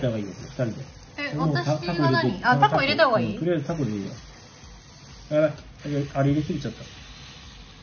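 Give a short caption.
Batter sizzling with a steady hiss as it is ladled into the hollows of a hot takoyaki plate, under spells of two people talking.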